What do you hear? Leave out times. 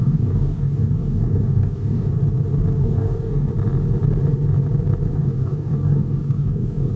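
Steady, loud rumble of a vehicle driving along a rough country lane: engine and road noise picked up by a dashcam mounted in the vehicle.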